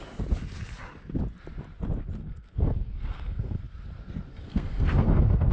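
Wind rumbling on the microphone, with irregular knocks and scuffs of handling, louder near the end.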